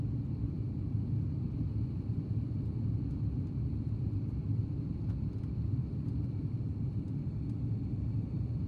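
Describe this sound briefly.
Steady low rumble of an Airbus A340-600's four Rolls-Royce Trent 500 engines and rushing air, heard from inside the passenger cabin as the jet climbs after take-off, with a faint steady high whine over it.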